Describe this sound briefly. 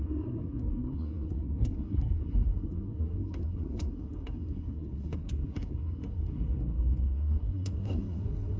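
Steady low rumble of a car's engine and tyres on the road, heard from inside the moving car.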